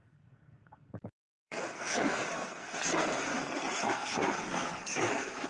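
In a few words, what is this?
water splash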